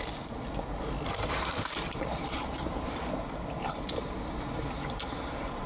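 Crunching bites into a deep-fried, battered pizza, the crisp batter crackling, loudest about one and a half seconds in, then quieter chewing with a few small crunches.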